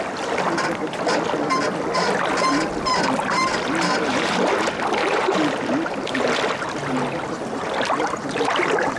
Lithuania, Dusetos, at the lake Sartai
at the lake Sartai, birds fighting for place on abandoned pontoon bridge, the sound of rusty pontoons, some old women chattering
17 April 2011, 17:00